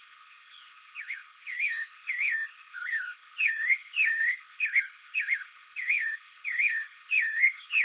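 Spectacled thrush (Turdus nudigenis) singing a run of short, clear whistled notes, about two a second. Each note dips and then hooks back up in pitch; the run starts about half a second in.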